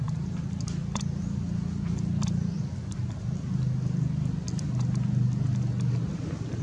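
Steady low hum of a running motor, with scattered faint clicks.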